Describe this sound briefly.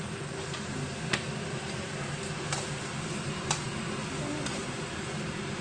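Metal spatula stirring and scraping rice in a wok over a gas burner, with several sharp taps of the spatula against the pan over a steady low hum.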